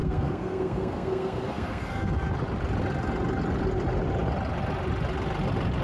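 Diesel engine of a John Deere 5405 tractor running steadily as the tractor drives along a road, heard close from the tractor seat as a dense low rumble with a faint steady hum.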